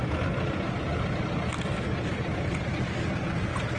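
Tractor diesel engine idling steadily, with a few faint ticks over it.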